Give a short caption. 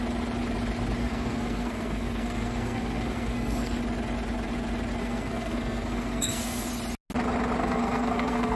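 2018 Scania R-series truck's diesel engine idling steadily, heard close to the chassis.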